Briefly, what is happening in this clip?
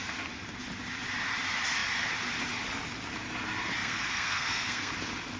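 Caramel popcorn production machinery running.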